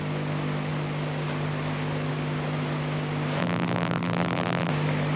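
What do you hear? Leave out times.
A steady low hum with a broad hiss over it, slowly growing a little louder.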